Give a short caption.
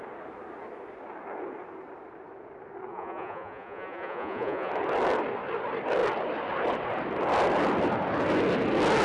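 Jet noise from an F-22 Raptor's twin afterburning turbofans during a display pass.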